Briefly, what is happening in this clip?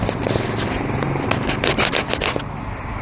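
Clicks, scrapes and rustles of a handheld camera being handled and swung about.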